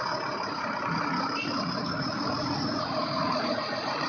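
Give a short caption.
BharatBenz tipper truck's diesel engine running, with a steady high whine over it.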